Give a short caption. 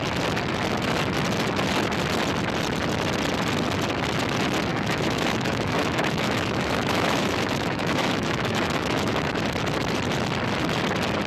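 Motorcycle running steadily at road speed, with wind rushing over the microphone.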